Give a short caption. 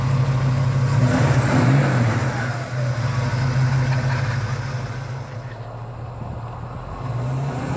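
1970 Ford Torino GT's 351 Cleveland four-barrel V8 running.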